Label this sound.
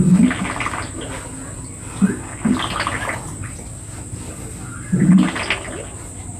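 water splash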